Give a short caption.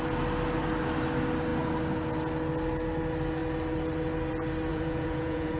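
Autocar garbage truck with a McNeilus rear-loader body running at a standstill.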